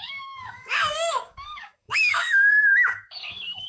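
A high-pitched squealing voice: a few short wavering squeals, then a long, loud held squeal about two seconds in.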